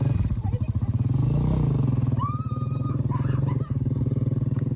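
Small single-cylinder boda boda motorcycle engine running with a steady, even putter, picking up briefly about two seconds in as the rider pulls away.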